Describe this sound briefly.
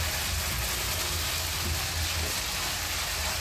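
Shredded cabbage, carrot and onion filling sizzling in a non-stick frying pan while a spatula stirs it, a steady frying hiss with a low hum underneath.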